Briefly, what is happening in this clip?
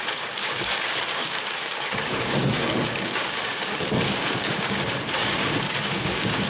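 Steady rain hiss throughout.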